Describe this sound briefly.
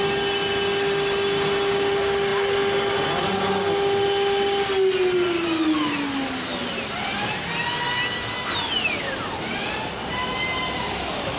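ATC CNC router spindle whining while routing a wooden cabinet-door panel.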